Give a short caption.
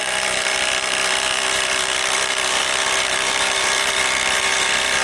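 Ryobi P239 brushless impact driver hammering steadily under load as it drives a 5/8 by 3-inch lag bolt into a wooden block, running without a break.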